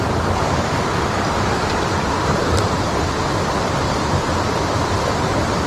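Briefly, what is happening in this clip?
Steady rush of creek water over rocks.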